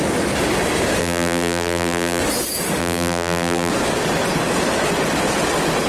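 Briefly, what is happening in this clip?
Freight train's tank cars and covered hoppers rolling past at speed: steady, loud noise of steel wheels running on the rails.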